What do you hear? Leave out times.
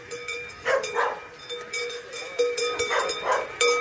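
Large cowbells worn by costumed devils, clanging unevenly: many irregular strikes over steady ringing tones.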